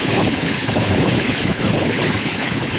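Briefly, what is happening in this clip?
Freight train of gondola wagons passing close at speed.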